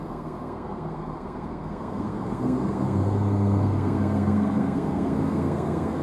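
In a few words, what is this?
diesel train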